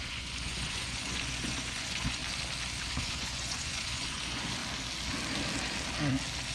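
Chicken breasts frying in a pan: a steady sizzle with a few faint pops.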